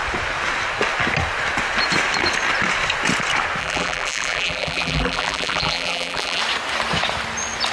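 Footsteps on loose stones and rocky ground: irregular crunches and clicks of boots on scree, busier near the end.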